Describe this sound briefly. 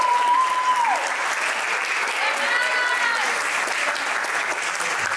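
Audience applauding and cheering as a performance ends, with shouted whoops over the clapping.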